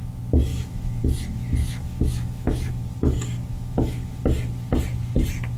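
Dry-erase marker drawing tally marks on a whiteboard: a series of short strokes, each a sharp tap of the felt tip with a faint scratchy squeak, at about two strokes a second.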